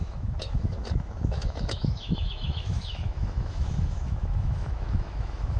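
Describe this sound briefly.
Light metal clicks and clinks as a folding BCB stove is handled and a metal camping kettle is set on it, over a steady low rumble.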